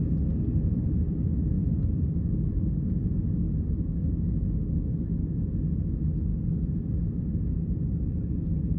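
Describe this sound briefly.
Airliner cabin noise on the ground: a steady rumble and hum of the jet engines at low power.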